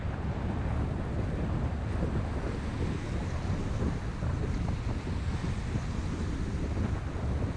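Steady, loud wind buffeting the GoPro's microphone as it moves along on the bicycle, mixed with the hiss of tyres on the wet road.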